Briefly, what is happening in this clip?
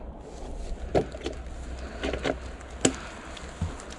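Mountain bike rolling down a rocky trail: tyres crunching over stones under a steady low rumble, with scattered sharp knocks and clatters from the bike hitting rock steps.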